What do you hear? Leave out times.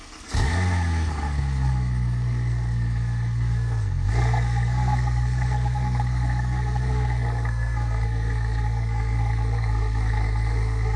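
Gemballa GTR's Porsche flat-six cold-starting: a short crank on the starter.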